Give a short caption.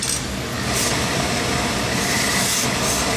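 Hose-fed tailor's steam iron pressing suit cloth: the iron rubbing over the wool.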